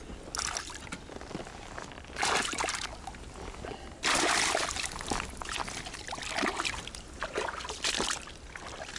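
Shallow river water splashing and trickling as a hooked pike is landed by hand at the bank's edge, with a loud splash about four and a half seconds in.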